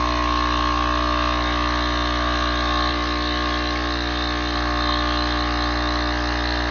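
Breville Barista Express espresso machine's vibratory pump humming steadily as water streams from the group head into a plastic measuring jug. The hum and the pouring cut off suddenly near the end as the machine stops itself at its factory-default volume of about 4 ounces.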